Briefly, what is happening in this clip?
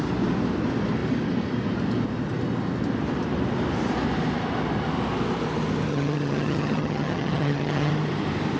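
Double-stack intermodal freight cars rolling past close by: steel wheels running on the rails with a steady, loud noise.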